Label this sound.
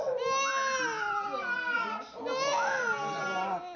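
child crying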